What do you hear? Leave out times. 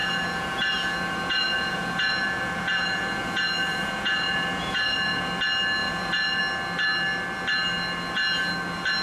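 Amtrak Siemens ACS-64 electric locomotive pulling its passenger train away from a station stop.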